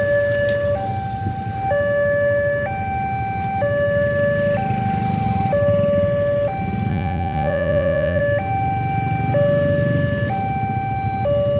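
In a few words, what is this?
crossing alarm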